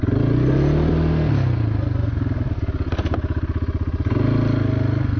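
Four-wheeler (ATV) engine running under throttle while riding, revving up and easing back down twice, with a brief rattle about halfway through.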